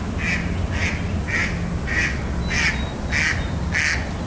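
A bird flying overhead and calling over and over, about two calls a second, the calls growing louder toward the end.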